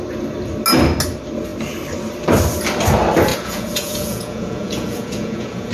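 Cutlery knocking on ceramic plates and bowls at a meal: a sharp clink with a short ring about half a second in, the loudest sound, then another knock about two seconds in followed by a second of clatter, and a few light taps after.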